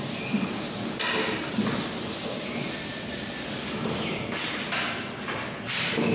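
A board duster wiped across a chalkboard in a series of rubbing strokes, erasing chalk writing, with a few louder swipes about half a second in and again near the end.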